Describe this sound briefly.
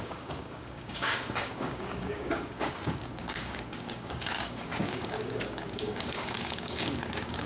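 Paper and packaging being handled and unfolded by hand: irregular rustling with scattered light clicks and taps.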